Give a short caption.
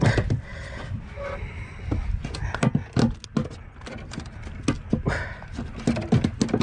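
Freshly caught fish flopping on a wooden boat's floorboards.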